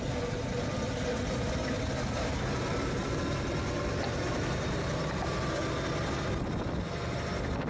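1933 Chevrolet truck's 194 cubic inch straight-six running steadily under way, heard from inside the cab.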